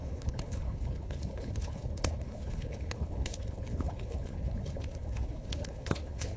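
Steady water-like rushing noise, full in the low end, with scattered crackles and clicks all through.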